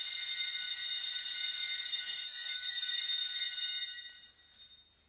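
Altar bells, a cluster of small hand bells, shaken in one continuous high jingling ring at the elevation of the chalice after the consecration, fading out about four seconds in.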